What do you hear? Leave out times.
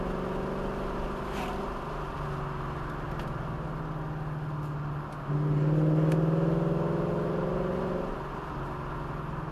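Vehicle engine driving a winding road. It pulls harder.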